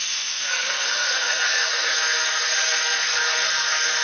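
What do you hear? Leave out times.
Angle grinder driving a diamond core drill bit dry into a hard ceramic tile: a loud, steady motor whine over gritty grinding hiss.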